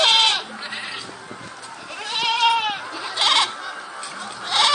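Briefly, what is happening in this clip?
Goats bleating, about four separate calls.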